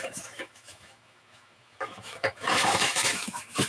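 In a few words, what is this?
film handling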